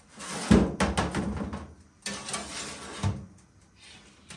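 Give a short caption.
Metal baking pans scraping over the wire rack of a countertop electric oven, with several sharp metal clunks.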